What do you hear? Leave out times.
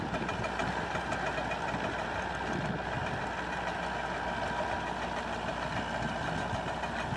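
Massey Ferguson tractor's diesel engine running steadily under load while its rear rotary tiller churns dry soil.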